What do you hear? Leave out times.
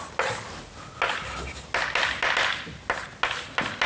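Chalk writing on a blackboard: a run of sharp, irregular taps and short scrapes as each stroke hits the board, some coming in quick pairs.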